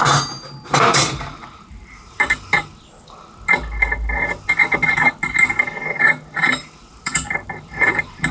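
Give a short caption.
Hand tools and small metal parts clicking and knocking on a wooden workbench.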